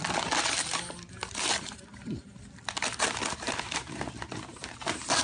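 Wrapping paper crinkling and ripping in irregular bursts as a French bulldog tears at a wrapped gift with its mouth.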